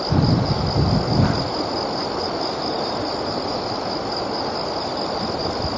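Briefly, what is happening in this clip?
Insects shrilling in a steady high-pitched chorus, two fine pulsing tones held without a break over a soft background hiss. A few brief low rumbles come and go.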